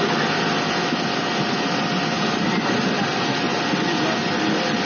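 Hot air rework station blowing steadily, a constant whoosh with a thin steady whine, as its nozzle heats a phone's network IC to reflow it and reseat it properly, the technician's fix for the missing network signal.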